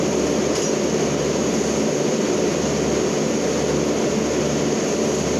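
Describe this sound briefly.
A forklift's engine running steadily: an unbroken mechanical drone with a faint high whine over it.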